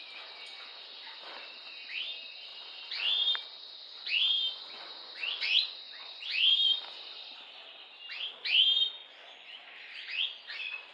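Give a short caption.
Red mosaic canary chirping.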